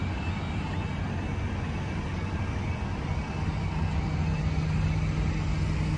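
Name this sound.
level crossing alarm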